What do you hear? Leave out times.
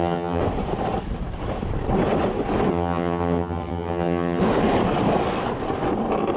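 Rushing wind on the microphone and skis hissing over snow during a fast downhill ski run.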